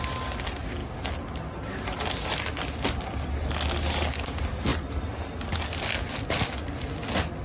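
Crisp rustling and crinkling of folded linen sarees being handled and laid down one on another, with a few sharper rustles as each piece is set down.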